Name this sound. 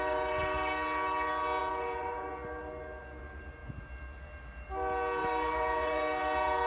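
train horn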